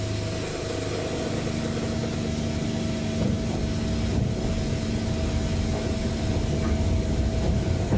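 Narrow-gauge electric train heard from the cab: a steady hum of motors and onboard equipment with a few held tones, getting slightly louder toward the end.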